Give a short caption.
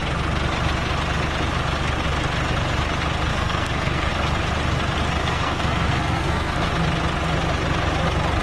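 Diesel engine of a loaded Dongfeng log truck idling steadily, a low even hum.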